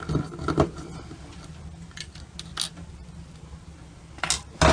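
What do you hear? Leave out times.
Small metallic clicks and scrapes of a Torx screwdriver turning out screws from a hard drive's head assembly and of the drive's metal parts being handled.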